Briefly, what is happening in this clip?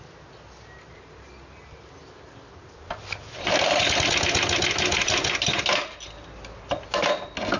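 Suffolk Iron Foundry 75G14 single-cylinder four-stroke side-valve engine on an early-1960s Suffolk Colt cylinder mower being started from cold.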